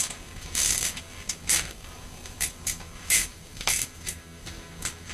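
Fishing reel clicking and ratcheting in irregular sharp clicks while a hooked trout is played up through the ice hole.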